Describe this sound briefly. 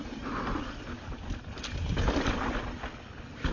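Mountain bike descending a dry, rocky dirt trail: tyres crunching over dirt and rock and the bike rattling and clattering, with sharp knocks as it hits bumps. A low rumble of wind on the camera microphone runs underneath.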